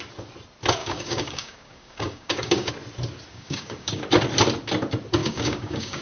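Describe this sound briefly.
Irregular clicks, knocks and rattles of a plastic dishwasher spray arm being pushed into its grooves under the wire upper rack, the rack rattling as it is handled.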